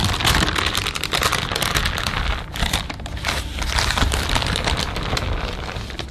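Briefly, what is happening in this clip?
Parchment paper crinkling and rustling as it is handled and peeled back from a baked chocolate sponge sheet.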